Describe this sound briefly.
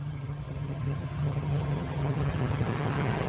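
Train approaching along the platform.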